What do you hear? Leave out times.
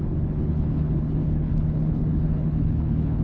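Engine and road noise heard inside the cabin of an older car on the move.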